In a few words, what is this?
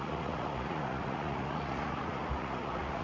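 background noise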